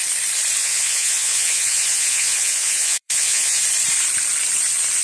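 Tilapia pieces frying in hot oil in a steel wok: a steady, hissy sizzle. The sound cuts out completely for a split second about three seconds in, then resumes unchanged.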